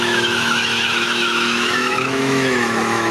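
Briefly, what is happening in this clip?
VN Holden Commodore doing a burnout: the engine is held at high revs while the spinning rear tyres squeal on the track.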